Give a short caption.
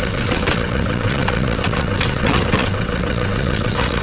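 A vehicle engine idling steadily, with knocks and rustles of gear being packed into a vehicle.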